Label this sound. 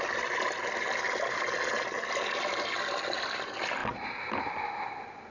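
livewell water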